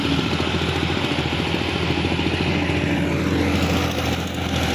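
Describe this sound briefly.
Sonalika DI 50 RX tractor's diesel engine running steadily under load, with the splashing churn of muddy water as it works an implement through a flooded paddy field.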